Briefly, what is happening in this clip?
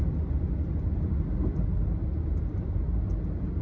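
Steady low road rumble of a car driving, a continuous mix of tyre and engine noise with no distinct events.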